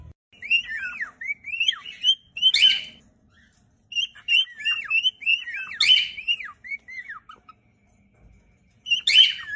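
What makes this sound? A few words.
cockatiel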